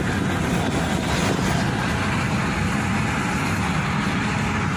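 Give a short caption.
Steady road noise of a car travelling at highway speed, heard from inside the car: an even, low rumble of tyres and wind.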